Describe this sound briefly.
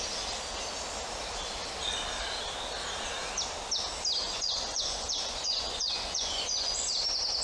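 Several woodland songbirds singing over a steady background noise: overlapping high trills and chirps.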